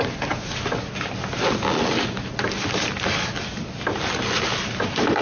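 Fabric cover of a Graco Extend2Fit car seat being pulled off its plastic shell: irregular rustling and swishing with light clicks as the fabric and its edges slide over the plastic, a little louder near the end.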